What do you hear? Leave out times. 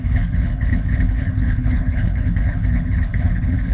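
Chevrolet Trailblazer SS's 408 cubic-inch stroker V8 (built on a 6.0L LQ9 iron block, BTR stage 3 camshaft, long-tube stainless headers) idling steadily, with no revs.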